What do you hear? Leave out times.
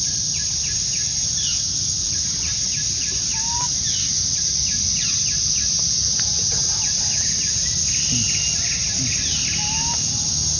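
Steady high-pitched insect drone, like cicadas in tropical forest.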